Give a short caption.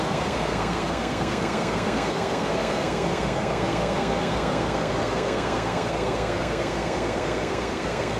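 Steady rushing jet noise from a Boeing 737-700's CFM56 engines at taxi idle, holding an even level throughout.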